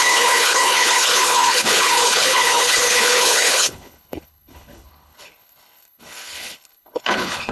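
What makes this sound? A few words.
router, table saw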